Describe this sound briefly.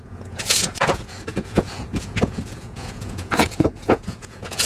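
Scattered light knocks, clicks and scrapes of hands-on work on engineered hickory stair treads: shifting and stepping on the wood, handling a pencil, and a tape measure being pulled out and laid across a tread.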